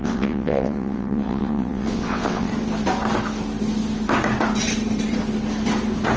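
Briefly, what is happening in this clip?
Metal springform pan full of cheesecake filling knocked repeatedly on a granite countertop to settle and level the filling.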